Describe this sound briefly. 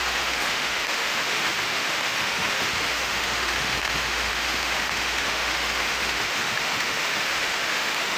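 Steady rain falling in a cedar forest: an even hiss, with scattered single drops landing close by.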